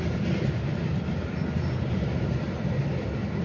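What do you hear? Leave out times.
Steam locomotive hauling a train of wooden passenger coaches approaches and runs past, its wheels running on the rails.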